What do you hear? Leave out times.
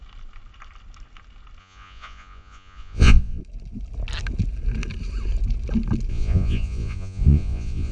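Underwater sound of water and bubbling.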